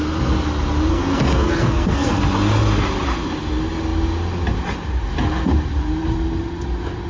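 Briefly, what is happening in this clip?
Jeep Gladiator Rubicon's engine running at low revs as the truck climbs a sandy rock slope.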